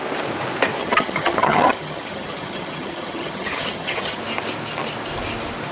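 Fried oyster noodles sizzling in a large steel wok with a steady hiss, and a scoop scraping and clattering against the wok, loudest a little after one and a half seconds in, then a few lighter scrapes.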